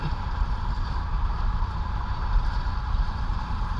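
Boat engine running: a steady low rumble with a faint constant whine above it.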